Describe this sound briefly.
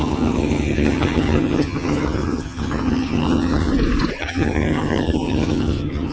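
Electric mountain bike riding down a dirt enduro trail: continuous rumble of tyres over the ground and wind on the camera microphone.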